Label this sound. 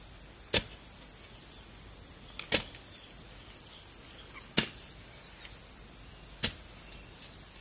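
digging tool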